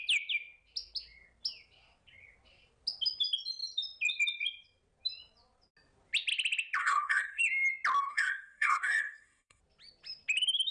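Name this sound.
songbird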